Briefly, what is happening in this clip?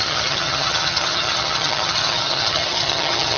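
LGB G-scale model trains rolling on outdoor track with a steady running noise.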